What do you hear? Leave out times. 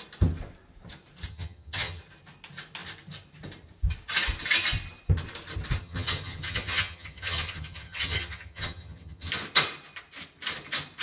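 Irregular clicks, taps and knocks from a chrome curtain pole being handled and fitted into its wall bracket.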